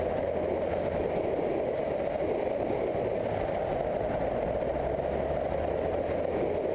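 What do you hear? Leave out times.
Motorcycle running along at speed, heard from an onboard camera: a steady dense rush of engine and wind noise, with the low engine note shifting a few times.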